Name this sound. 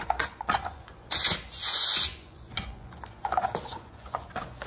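tyre inflation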